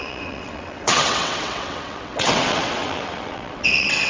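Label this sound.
badminton racket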